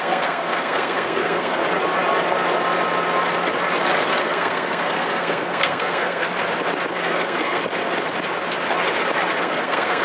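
Steady running noise of a vehicle keeping pace with a harness race on a dirt track, mixed with the trotting horses and their sulkies close by.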